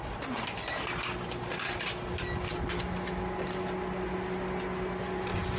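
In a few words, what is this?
paper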